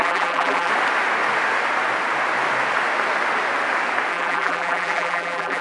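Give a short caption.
Audience applauding after a speech, the clapping slowly dying down.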